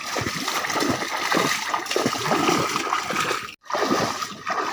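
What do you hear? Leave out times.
Shallow swamp water sloshing and splashing as someone wades and works by hand among reeds and sticks.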